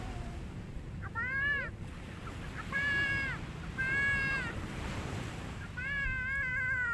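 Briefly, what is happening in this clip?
A child's high-pitched calls or squeals, four of them, each rising and falling in pitch and the last the longest, over the steady wash of surf.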